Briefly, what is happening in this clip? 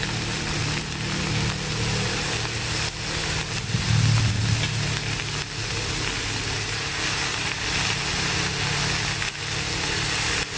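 Strips of raw pork belly frying on a hot round Korean grill pan: a steady sizzle with many small pops of spitting fat, getting slightly louder as it goes.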